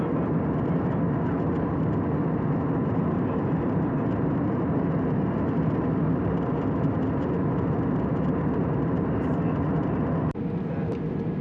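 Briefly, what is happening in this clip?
Steady cabin noise of an Airbus A320 airliner in flight: the even rush of airflow and jet engines heard from a window seat.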